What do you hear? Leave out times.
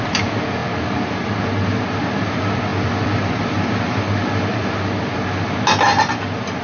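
Steady kitchen background hum.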